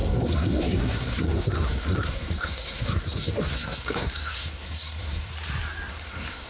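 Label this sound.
goose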